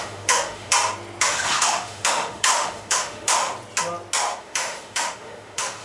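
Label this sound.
curd breaker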